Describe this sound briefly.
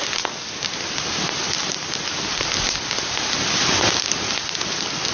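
Wood campfire crackling, with irregular sharp pops over a faint steady hiss.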